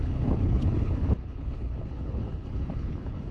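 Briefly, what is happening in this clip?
TVS Apache RTR 200 4V's single-cylinder engine running on the move, mixed with wind rushing over the microphone.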